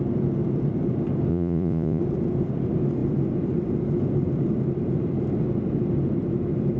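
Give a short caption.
Steady cabin noise inside a Boeing 737-800 airliner descending toward landing: its CFM56 jet engines and the airflow along the fuselage make an even rush with a steady low hum, heard from a rear seat.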